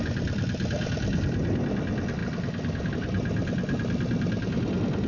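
A small fishing boat's engine idling with a steady, rapid pulsing beat.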